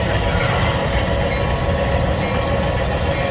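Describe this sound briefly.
O scale model diesel train running on the layout: a steady low rumble.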